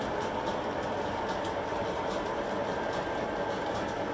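O-gauge model train rolling along the track: a steady whir of wheels and motors, with faint light clicks several times a second as the cars pass over rail joints.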